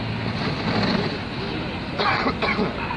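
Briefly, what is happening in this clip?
A tractor engine runs steadily under scattered voices of people talking nearby. A few sharp knocks come through.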